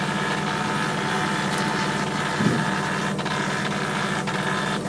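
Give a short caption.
An engine or motor running steadily at idle, a constant low hum.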